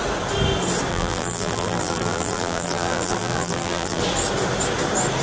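Long-bladed fabric scissors cutting through cloth with repeated crisp snips, about three a second.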